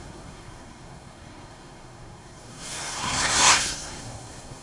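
Handling noise: one brief rustle about three seconds in, lasting about a second, over a faint steady hiss.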